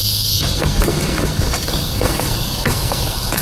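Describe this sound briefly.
Steady high chorus of insects such as crickets, over a faint low hum, with a few sharp clicks and knocks scattered through.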